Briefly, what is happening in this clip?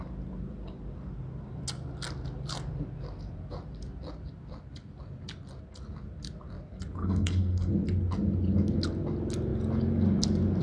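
Close-up chewing and biting of fresh lettuce and raw greens dipped in sauce, with many short crisp crunches and wet mouth clicks.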